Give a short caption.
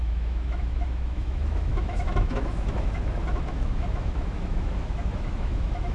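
Ram Power Wagon pickup driving along a rough dirt track, heard from inside the cab: a steady low rumble of engine and tyres with scattered small knocks and rattles.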